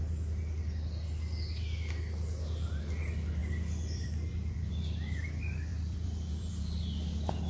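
Scattered songbird chirps and short calls over a steady low hum, with a sharp knock right at the end.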